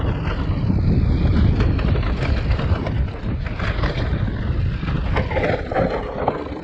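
Giant e-mountain bike riding fast down a rough enduro trail: a steady rush of wind on the camera's microphone and tyres over dirt, with frequent small knocks and rattles from the bike.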